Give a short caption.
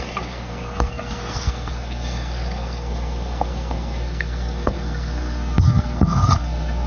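Aquarium water bubbling and trickling from the air-line bubble streams, over a steady hum. A few sharp taps.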